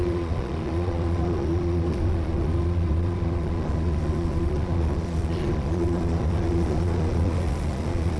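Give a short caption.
Seibu 2000 series electric commuter train (set 2087F) running: a steady rumble of the wheels on the rails with a constant hum.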